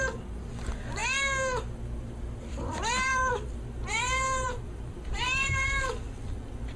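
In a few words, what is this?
cat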